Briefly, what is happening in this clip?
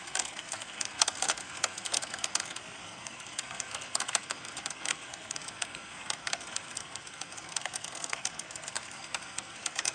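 Steady rain hiss with raindrops tapping irregularly on the window glass.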